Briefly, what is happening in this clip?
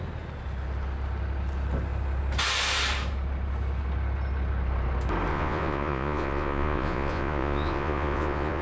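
Diesel container-delivery truck's engine running and changing pitch as it drives and maneuvers.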